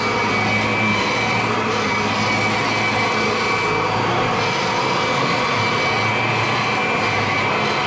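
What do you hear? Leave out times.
Kirby upright vacuum cleaner running steadily on carpet: a loud rush of air with a steady high motor whine, the low hum swelling and easing as the head is pushed back and forth.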